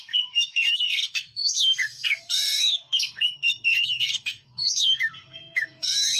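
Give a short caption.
Caged oriental magpie-robin (kacer) singing loudly.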